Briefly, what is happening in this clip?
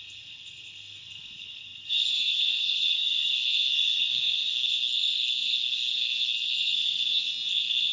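Steady high-pitched drone of insects.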